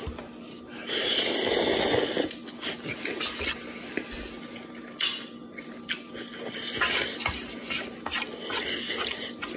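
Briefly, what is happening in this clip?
Wooden chopsticks clicking and scraping against a nonstick frying pan while instant noodles are eaten, with quiet chewing.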